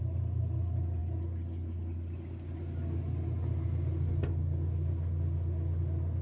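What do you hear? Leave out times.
Top-loading washing machine running empty.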